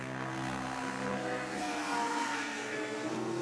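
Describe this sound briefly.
Racing quad (ATV) engines revving hard, their pitch rising and falling.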